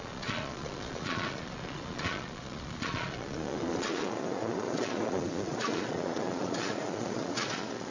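Steam locomotive exhaust chuffing in slow, evenly spaced beats, a little under one a second. A steadier rushing noise builds underneath from about three seconds in.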